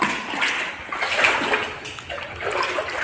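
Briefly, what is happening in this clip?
Someone wading through standing water.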